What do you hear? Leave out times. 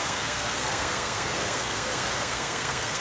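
Heavy rain falling in a steady downpour during a thunderstorm, an even hiss of rain on roofs and leaves.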